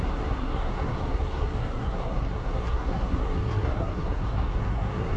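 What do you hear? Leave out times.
Steady wind buffeting on the microphone with tyre and road noise from a road bicycle ridden at speed.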